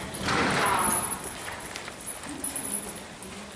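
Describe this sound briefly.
Hoofbeats of a Tennessee Walking Horse cantering under saddle on soft arena footing.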